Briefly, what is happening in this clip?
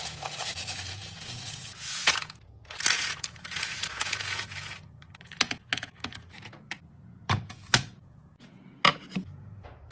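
Sweets packaging crinkling and tearing open, and sweets pouring and clattering into a divided bamboo platter, with many sharp clicks and taps in between. The rustling comes in several long spells, the clicks scattered throughout.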